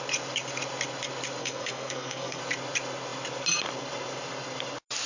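Fork beating eggs in a ceramic bowl, the tines clicking against the bowl about five times a second before stopping about two and a half seconds in. Near the end, after a brief break, green bell pepper, hot pepper and onion sizzle in a frying pan.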